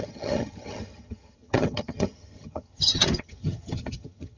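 Tools and a small wooden block being handled on a wooden workbench: three clusters of knocks, clatter and rubbing with scattered clicks between them, the loudest about three seconds in.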